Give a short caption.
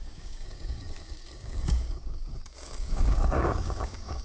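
Traxxas TRX-4M micro rock crawler climbing: a faint high whine from its motor and geartrain that rises and falls with the throttle. Scattered taps and scrabbling come from the tires and chassis against the rocks.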